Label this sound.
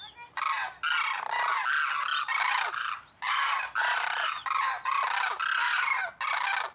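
crane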